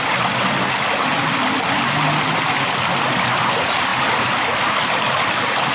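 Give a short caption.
Shallow river running over stones: a steady rush of flowing water.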